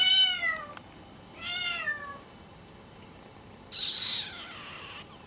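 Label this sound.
kitten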